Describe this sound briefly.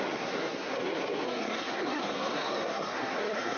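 Radio-controlled model helicopter in flight: a loud, steady buzz of engine and rotor that swells and dips in level.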